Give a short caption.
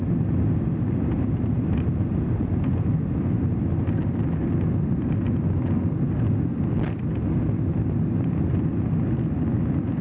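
Boeing 747 jet engines at take-off thrust, heard inside the passenger cabin as a loud, steady, deep rumble with a hiss of air noise above it.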